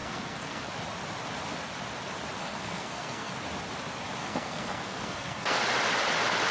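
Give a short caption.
Creek in flash flood: swollen, muddy water rushing and churning around tree trunks in a steady roar of white water.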